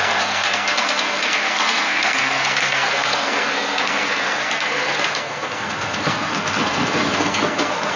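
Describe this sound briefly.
Model train running along the layout track: a steady rushing whir with many small clicks of wheels over rail joints.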